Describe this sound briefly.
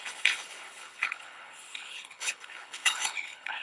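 Metal spoon and fork scraping and clinking against a plate while eating fried rice, with a few sharp clinks.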